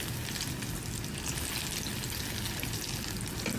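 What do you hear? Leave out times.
Cornflake-coated plantain and sausage skewers deep-frying in a saucepan of hot oil.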